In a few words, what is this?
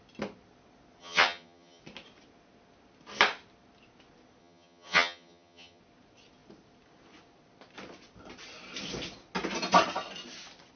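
knife chopping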